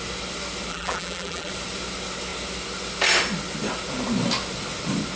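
Light clinks, then one sharp metal clank of a utensil against a pot on the stove about three seconds in, followed by softer low knocks and shuffling. A steady hum runs underneath.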